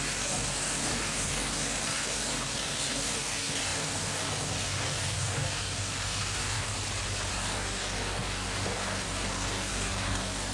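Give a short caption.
Hydroseeder running: a steady engine hum under loud rushing water filling the mixing tank and the churn of the agitator.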